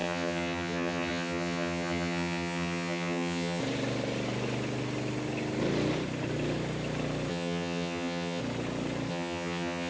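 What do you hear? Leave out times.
Kioti compact tractor's diesel engine running, moving a log on its front loader.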